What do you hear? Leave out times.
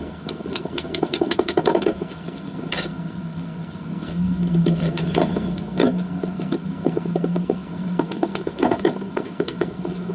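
Small metal repair tools, tweezers and a precision screwdriver, clicking and tapping against a smartphone's frame and a silicone work mat while it is taken apart: clusters of quick sharp clicks with pauses between them.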